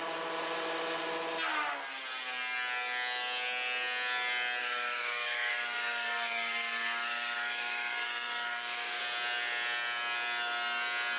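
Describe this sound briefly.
Delta 12-inch portable thickness planer running with a loud, steady motor whine.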